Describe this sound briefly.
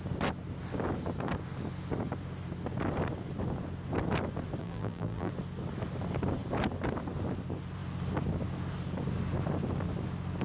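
Gusts of wind buffeting the microphone in irregular blasts, over the steady low drone of the engine of the boat it is recorded from.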